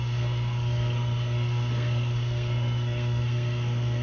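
Steady electrical mains hum: a low, unchanging buzz with fainter higher tones stacked above it.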